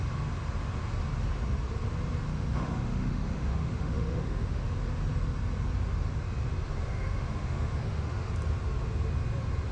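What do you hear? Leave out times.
Electric hair clippers buzzing steadily while trimming hair on the side of the head.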